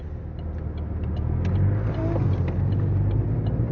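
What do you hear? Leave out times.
Road and engine noise inside a moving car's cabin.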